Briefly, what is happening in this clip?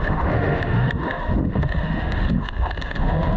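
Boat out on the sea: a steady engine drone under uneven splashing and gurgling of water.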